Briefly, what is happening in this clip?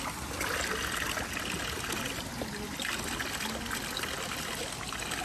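Spring water trickling steadily from a fountain spout into a stone basin.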